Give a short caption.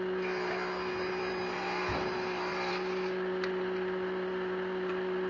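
Table saw on a combination woodworking machine running with a steady electric-motor hum while its blade rips a pine board.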